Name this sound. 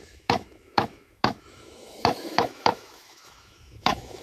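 knocking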